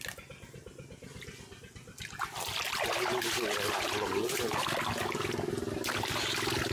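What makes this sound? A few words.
water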